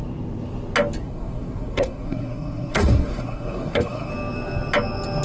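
Clock ticking about once a second, with one louder, heavier hit about two and a half seconds in. Faint sustained tones come in during the second half.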